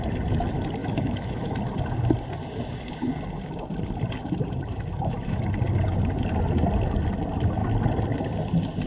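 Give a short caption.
Underwater noise through a camera housing: a low rumbling wash with the bubbling of scuba divers' exhaled air, swelling and dipping in loudness.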